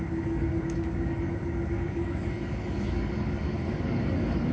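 Boeing 787-9 cabin noise from a window seat: the engines run under a steady low rumble as the airliner rolls on the runway. A steady hum fades about halfway through, and a slightly rising tone comes in near the end.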